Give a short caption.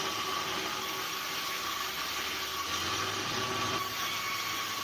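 Large vertical bandsaw mill running and sawing logs into boards: a continuous hiss of the blade cutting through the wood over a steady hum that holds even throughout.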